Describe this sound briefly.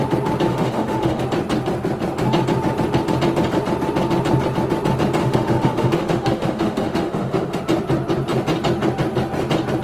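CNY E900 computerized embroidery machine stitching, a fast, even run of needle strokes.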